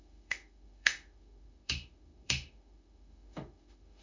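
Fingers snapping five times at an uneven pace, each snap short and sharp, with the second and fourth the loudest.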